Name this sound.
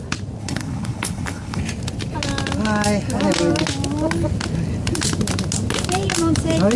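people talking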